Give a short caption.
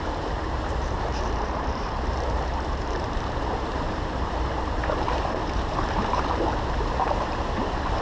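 Small stream running steadily over a shallow riffle, an even rush of water.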